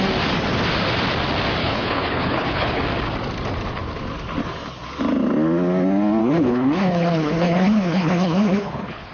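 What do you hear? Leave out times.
Yamaha YZ 144 two-stroke single-cylinder motocross engine revving hard and falling back over and over as the rider works the throttle and gears around the track, with stretches of rushing noise.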